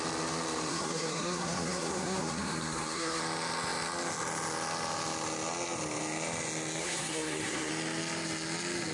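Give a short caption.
Engine and propeller of a 168-inch Aero Works Carbon Cub radio-controlled airplane flying overhead.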